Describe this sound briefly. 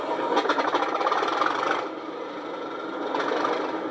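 Recorded Class 37 diesel engine sound, the English Electric V12, running with the locomotive standing still, played by a model locomotive's DCC sound decoder through its small speakers.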